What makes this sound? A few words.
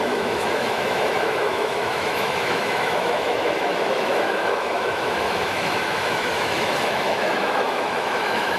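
passenger train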